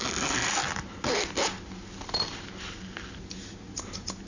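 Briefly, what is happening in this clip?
A zipper on a case pulled open in three strokes.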